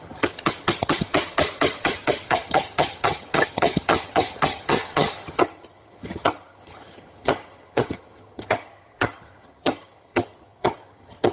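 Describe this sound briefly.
Hammer driving nails into wood.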